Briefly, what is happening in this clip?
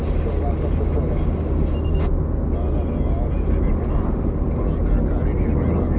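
Steady low engine and tyre drone of a car driving on an open road, heard from inside the cabin.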